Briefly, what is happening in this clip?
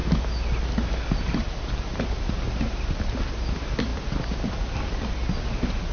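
Footsteps on a wooden boardwalk.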